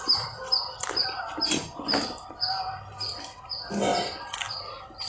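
Sharp knocks and scrapes of a digging rod being jabbed into the soil, the loudest about one and a half seconds in. Alongside, a bird repeats a short, high, falling note about twice a second.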